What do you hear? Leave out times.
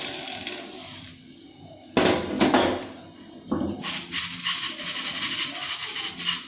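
Silica gel beads rattling and sliding in a metal frying pan as the pan is shaken over a gas burner, so that the heat spreads evenly while the beads dry out.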